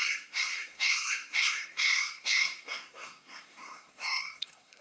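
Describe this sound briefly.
Young Siberian Husky puppy yelping in a run of short, high-pitched calls.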